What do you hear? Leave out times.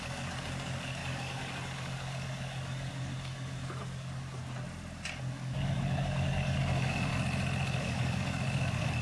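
Engine of a mini crawler excavator running steadily, with a single click.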